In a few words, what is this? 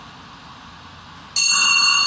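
bell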